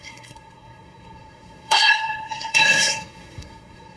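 A metal ladle clinks twice against cookware as the cream mixture is ladled into a glass bowl of puréed potatoes, each strike ringing briefly.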